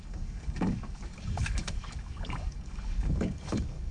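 Small waves slapping against the hull of a drifting inflatable boat in short, irregular splashes, over a low wind rumble on the microphone.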